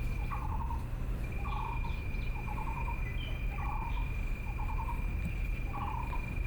碧湖公園, Taipei City - in the Park
Frogs sound, Insects sound, Birdsong, Dogs barking, Traffic Sound